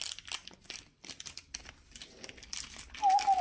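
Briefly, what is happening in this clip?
Clear plastic bags crinkling and rustling as antennas are unwrapped from them by hand: a dense, irregular run of crackles.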